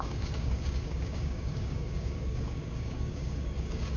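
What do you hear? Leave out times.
Electric potter's wheel running with a steady low hum, with wet clay rubbing under the hands as the well of a cylinder is opened.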